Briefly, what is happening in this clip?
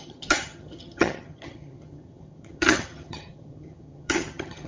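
Spark plug wire boots being pulled off the terminals of a GM large-cap HEI distributor cap: a run of sharp snaps and clicks at irregular spacing.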